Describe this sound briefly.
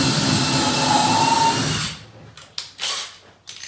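Cordless drill running into the edge of a plywood panel, drilling the pilot hole and driving the screw.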